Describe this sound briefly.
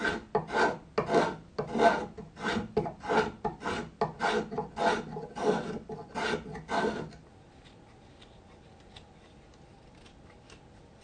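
Green walnut wood being shaved with a two-handled blade along a ladle handle.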